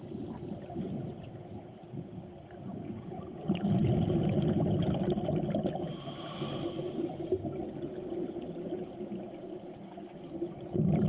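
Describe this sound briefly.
Scuba diver breathing through a regulator underwater.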